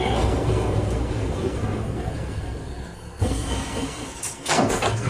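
Glasgow Subway train heard from inside the car: a heavy wheel-and-track rumble with a brief wheel squeal, easing off as the train slows toward a station. A sharp jolt just before three and a half seconds in, then a burst of clanks and screeches a second later, from the rough ride.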